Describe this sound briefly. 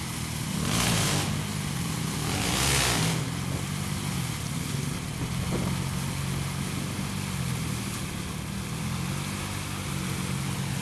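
Kawasaki Brute Force ATV engine revving up and down under load as it churns through deep mud.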